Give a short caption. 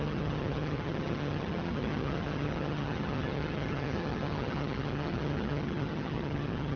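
Motorcycle at highway speed: loud wind rush over the microphone with the engine's steady drone underneath. The engine note sinks lower in the last part as the bike slows a little.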